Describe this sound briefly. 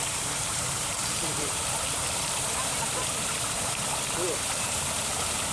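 Fountain water jets spraying and splashing into a stone basin, a steady even rush.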